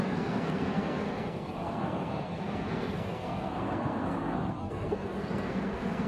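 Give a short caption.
Subway train running through a tunnel: a steady, loud rumble of steel wheels on rail.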